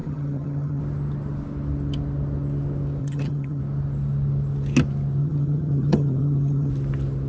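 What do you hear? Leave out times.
Sharp knocks and clicks of a knife blade striking a pickup truck's bedliner-coated tailgate as a skinned squirrel is cut up on it, about ten strikes at uneven intervals.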